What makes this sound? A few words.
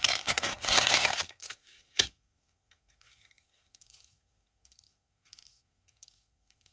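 plastic packaging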